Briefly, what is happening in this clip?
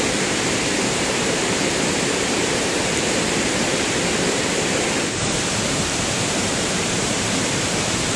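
Water of a small rainforest waterfall splashing and rushing over rocks in a steady stream, its tone shifting abruptly a few times.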